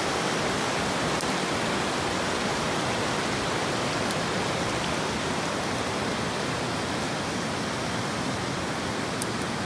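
Steady rushing of a river, an even noise with no breaks, and a single faint click about a second in.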